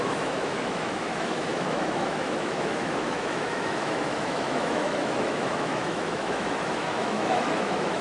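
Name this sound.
water noise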